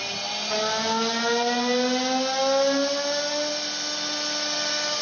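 Electric spindle of a CNC wood router whining, its pitch rising slowly over about three seconds as it comes up to speed and then holding a steady whine, over a constant hiss of the bit cutting wood.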